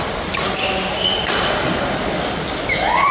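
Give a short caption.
Badminton doubles rally.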